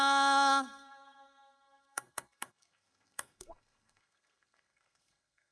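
The aarti singing ends on a long held sung note, which stops about half a second in and rings away in the hall. Five short, sharp clicks or pings come in the middle, the last with a brief rising slide.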